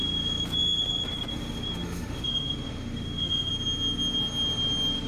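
Audi A3's brake pads squealing with the brake applied as the wheel turns: one steady, high-pitched whistle over the low rumble of the spinning wheel and engine. This is typical brake-pad squeal, caused by the pads vibrating against the disc and passing that vibration to the caliper piston.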